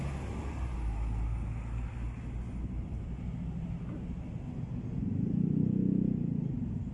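Road traffic on a city street: motor vehicle engines running close by, with a louder engine sound rising and falling about five and a half seconds in.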